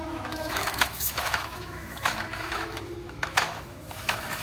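Irregular light taps and clicks of a toddler's hands patting and pressing on a tablet lying on a tiled floor.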